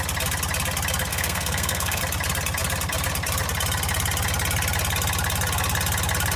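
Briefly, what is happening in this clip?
Ford 555's diesel engine idling steadily, freshly rebuilt and not yet up to temperature.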